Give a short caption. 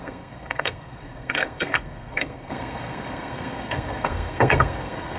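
Irregular metallic clicks and ticks from a hand ratchet and socket being worked on a bolt down by the alternator.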